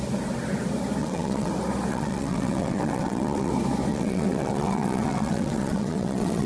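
Firefighting helicopter with an underslung water bucket flying at a distance, its rotor and engine a steady low drone that grows slightly louder.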